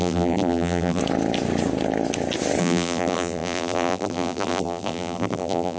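A domestic kitten purring steadily, close up, with a few soft clicks in the second half.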